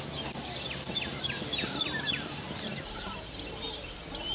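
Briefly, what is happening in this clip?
Birds chirping and calling in quick, overlapping short calls, over a steady high-pitched buzz.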